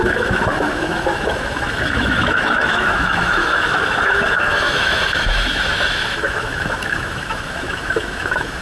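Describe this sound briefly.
Underwater sound picked up by a GoPro in its housing: a scuba diver's open-circuit regulator breathing close by, with three bursts of hiss and bubbling over a steady muffled water hiss.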